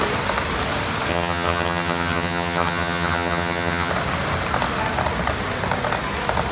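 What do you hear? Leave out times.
Model freight train rolling along the track, its wheels clicking steadily over the rail, against a steady background hubbub of people.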